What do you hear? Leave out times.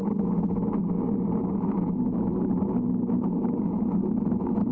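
A vehicle's motor running continuously.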